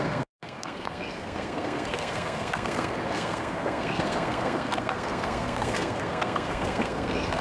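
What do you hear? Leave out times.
Small waves lapping and splashing in a steady wash of water and wind, with wind noise on the microphone.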